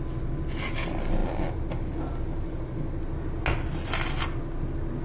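Thick cake batter being poured and scraped out of a glass mixing bowl into a metal cake tin: two short scraping strokes, with a sharp click just before the second.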